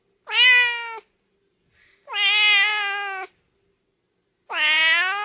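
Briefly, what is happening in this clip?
A cat meowing over and over: separate meows that rise and fall in pitch.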